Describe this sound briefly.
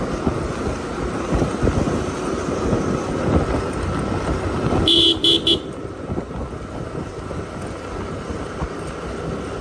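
Motorcycle engine running with road and wind noise while riding.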